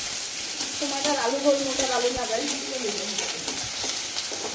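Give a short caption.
Maggi noodles frying in a steel wok on a gas stove, a steady sizzle with a ladle stirring.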